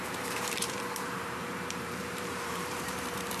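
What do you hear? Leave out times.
Café kitchen background: a steady hum and hiss of equipment.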